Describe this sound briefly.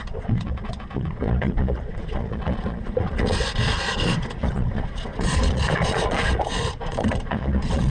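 Fishing reel working against a hooked fish.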